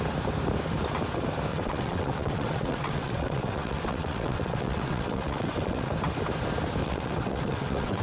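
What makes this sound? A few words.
steering rack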